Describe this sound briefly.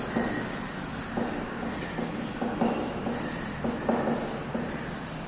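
Marker pen writing on a whiteboard: a run of short, irregular faint strokes as a word is written by hand.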